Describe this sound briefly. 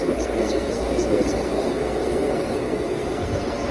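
Outdoor ambience: insects ticking fast and steadily and small birds chirping over a low steady noise.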